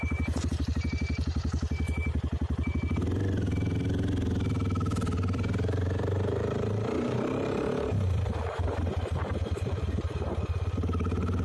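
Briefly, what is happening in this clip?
Straight-piped single-cylinder engine of a 1996 Aprilia Pegaso 650 running, its open exhaust giving a rapid, loud pulsing.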